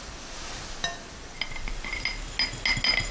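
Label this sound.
spatula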